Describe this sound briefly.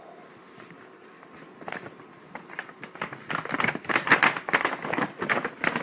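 Paper bag crinkling and crackling as a Great Dane puppy paws and bites at it.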